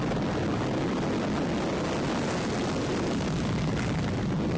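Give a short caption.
Twin-turbo V10 Lamborghini Gallardo and turbocharged Porsche 911 Turbo S racing at full throttle side by side.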